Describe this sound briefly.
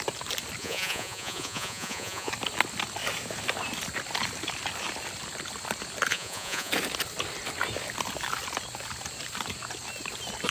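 Several young mastiffs chewing raw chicken, a faint irregular patter of crunches, snaps and licks.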